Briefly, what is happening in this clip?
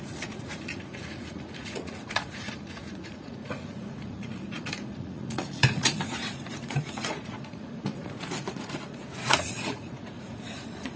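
Unboxing handling noises.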